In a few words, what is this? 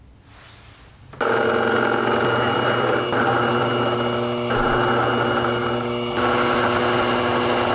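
metal lathe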